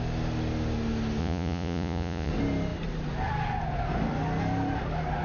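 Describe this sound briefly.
Nissan S13 drift car's engine revving hard and dropping off again and again under throttle, with tires squealing as the car slides.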